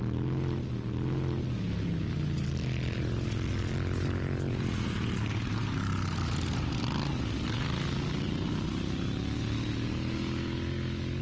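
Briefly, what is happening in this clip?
Racing lawn mower engines running and revving, several at once, their pitch rising and falling.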